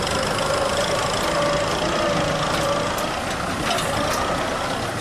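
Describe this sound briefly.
Diesel engines of Kubota M6040 tractors running steadily while the tractors work disc ploughs through the field, with a few clicks.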